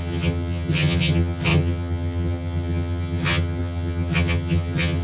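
Crinkly plastic packaging of a LEGO minifigure blind bag crackling in irregular small clicks as a child's fingers pick and pull at it, trying to tear it open, over a steady low hum.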